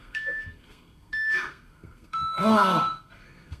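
Interval timer beeping as the exercise ends: two short, high beeps about a second apart, then a longer, lower beep. A man's groan of effort sounds over the long beep.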